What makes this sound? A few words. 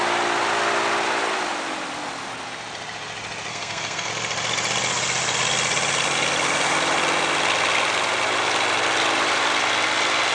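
vehicle engine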